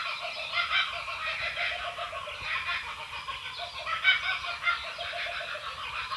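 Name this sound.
animal calls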